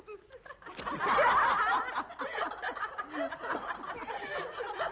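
A group of students laughing and snickering in a classroom, many voices at once. The laughter swells loudly about a second in, then carries on more quietly.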